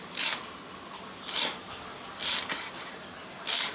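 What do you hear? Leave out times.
A kitchen knife chopping a bundle of pandan leaves on a wooden chopping board.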